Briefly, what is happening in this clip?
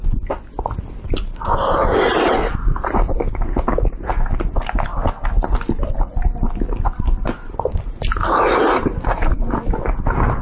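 Close-miked eating of a raw green guava.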